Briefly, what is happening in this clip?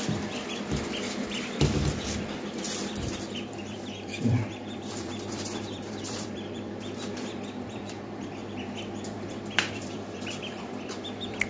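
Newly hatched ducklings peeping faintly in short runs, with scattered taps and scrabbling on a perforated metal hatcher tray as they are handled, over a steady low hum.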